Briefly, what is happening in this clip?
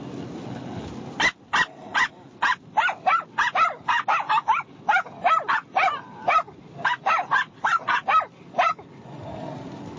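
A Bichon Frise puppy and an adult Bichon Frise barking at each other while play-fighting, in fast runs of short, sharp barks.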